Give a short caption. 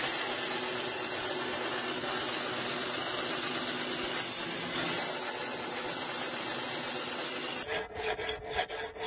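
Brass being cut and filed by hand.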